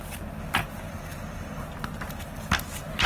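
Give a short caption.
Pages of a thick, glossy Hobby Japan magazine being flipped by hand: a series of short paper flaps and rustles.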